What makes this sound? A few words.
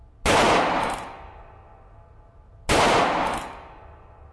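revolver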